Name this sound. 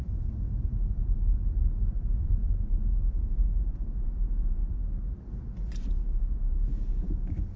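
car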